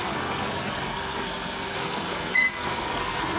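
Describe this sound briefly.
A homemade tracked mech-style vehicle running.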